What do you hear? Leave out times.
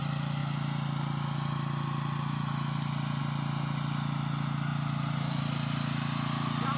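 A small engine running steadily at constant speed, a low even hum that does not change.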